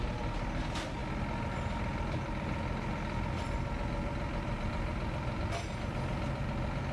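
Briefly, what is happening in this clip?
Heavy tank-transporter trucks moving slowly at close range, their diesel engines running in a steady loud drone.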